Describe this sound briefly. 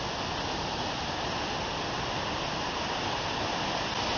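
Waterfall: a steady rush of falling water.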